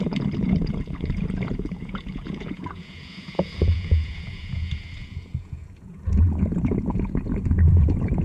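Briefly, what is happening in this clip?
A scuba diver breathing underwater through a regulator.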